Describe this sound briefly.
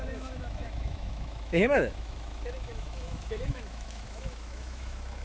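Men's voices calling out over a steady low rumble.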